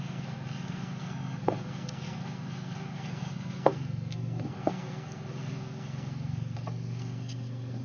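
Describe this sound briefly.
A steady low mechanical drone, with sharp clicks and taps scattered through it from a screwdriver and small fan parts being handled during rewiring.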